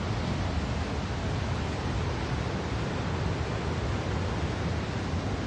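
Steady rush of a waterfall, the Bhagirathi river pouring through the rock gorge: a loud, even noise heaviest in the low end, with no breaks.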